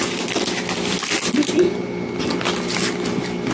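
Plastic snack packaging crinkling as it is handled, in irregular short rustles, the loudest about a second in.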